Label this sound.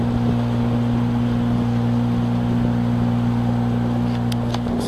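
motorboat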